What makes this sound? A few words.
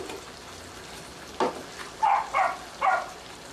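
stirring wok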